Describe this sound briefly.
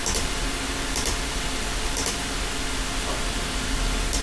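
About five faint, separate clicks of a computer mouse, spaced irregularly, over a low steady electrical hum.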